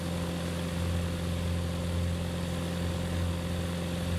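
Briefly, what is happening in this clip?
Rotax 914 turbocharged flat-four aircraft engine running at a steady idle, propeller turning, with no change in speed.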